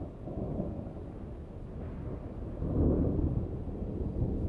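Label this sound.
thunder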